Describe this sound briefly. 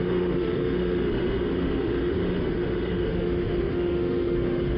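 Yamaha RXZ two-stroke single-cylinder motorcycle engine running under way at a steady cruising speed, heard from the rider's seat, its pitch holding nearly constant.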